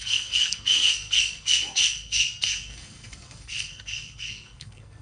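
A bird calling in a rapid run of short, high notes, about five a second, breaking off partway through and coming back briefly.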